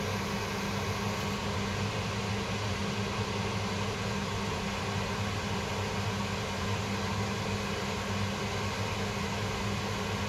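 Battery charger running in its pulse repair mode: a steady low electrical hum with a hiss over it.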